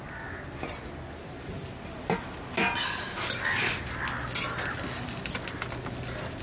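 A metal ladle knocks sharply twice against a metal pan on a wood fire, then stirs and scrapes pieces of buffalo intestine in the pan, with light clinks.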